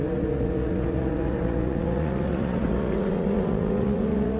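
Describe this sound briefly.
Motorcycle engine pulling away.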